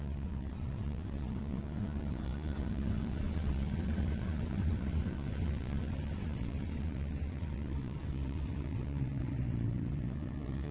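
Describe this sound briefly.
Steady noise of road traffic, a continuous low rumble of passing vehicles.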